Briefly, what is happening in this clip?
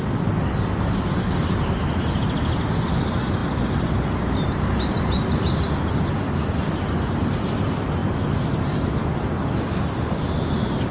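Steady outdoor traffic noise from cars driving over a road bridge, with short bursts of bird chirps a few times.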